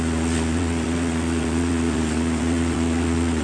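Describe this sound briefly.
Steady low machine hum that holds unchanged.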